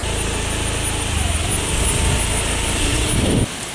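Steady rumbling roar of water pouring through the dam's open spillway gates, with wind buffeting the microphone; it cuts off abruptly near the end.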